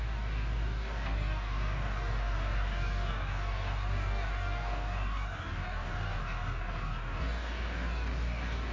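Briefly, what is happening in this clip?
New Holland tractor's diesel engine running steadily as it drives up pulling a loaded sugarcane wagon.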